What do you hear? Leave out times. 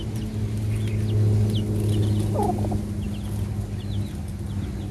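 Chick peeping again and again in short, high, falling notes.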